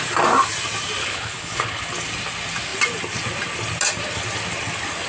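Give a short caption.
Mutton pieces sizzling in hot ghee in an aluminium pressure cooker, with a metal spatula scraping and clacking against the pot as the meat is stirred and browned.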